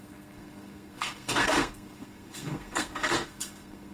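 Hand snips cutting through a network cable's wires: a few short, sharp crunching clicks starting about a second in, the loudest near the middle.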